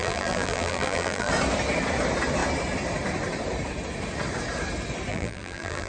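Freight train cars rolling past: steel wheels rumbling and clattering over the rail joints as tank cars and boxcars go by, easing off a little near the end.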